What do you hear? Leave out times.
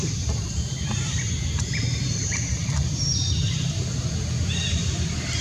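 Outdoor ambience: many short, high bird chirps scattered over a steady low rumble.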